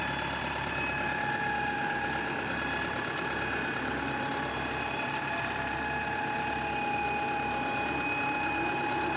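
Kubota farm tractor's diesel engine running steadily close by, with a steady high whine over the engine note.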